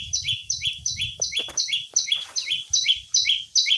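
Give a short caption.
Prinia (prenjak) call used as a trapping lure.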